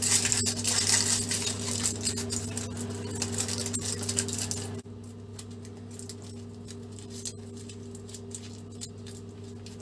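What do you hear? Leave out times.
Aluminium foil crinkling and being squeezed tightly onto the tip of a meat spit as a stopper.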